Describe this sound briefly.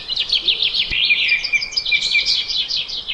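Birds chirping and trilling in dense, overlapping high-pitched phrases with hardly a pause.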